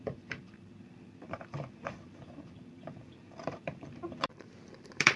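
Whole green pickling peppers being packed by hand into a large plastic jar: scattered light crunches, squeaks and knocks of the peppers against each other and the plastic, with a louder cluster near the end.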